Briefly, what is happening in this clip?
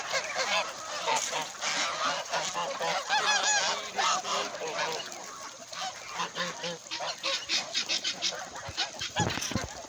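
A mixed farm flock of geese, ducks and chickens calling over one another without a break, with the geese's honking loudest.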